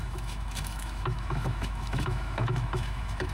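Plastic spatula cutting down through a crisp, well-browned shortcrust pie on a plate: faint, scattered crackles and taps as the crust breaks and the tool touches the plate.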